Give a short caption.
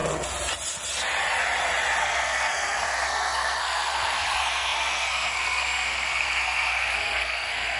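Air hissing steadily out of a car tyre through a screw-on automatic tyre deflator, letting the tyre down toward its preset 15 psi for driving on sand.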